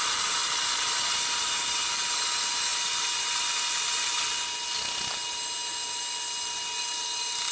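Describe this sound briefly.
Metal lathe running, its tool taking a light cut on a spinning rectangular metal block: a steady machine whine with cutting hiss that swells and eases several times.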